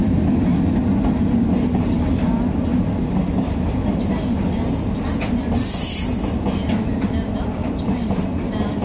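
Container freight train passing close by, its wagons rolling over the rails with a steady rumble and wheel clatter. There is a brief high hiss about six seconds in.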